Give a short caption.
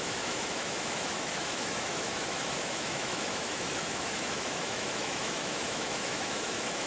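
Fast, shallow river rapids rushing and churning over rocks: a steady, unbroken whitewater noise at an even level.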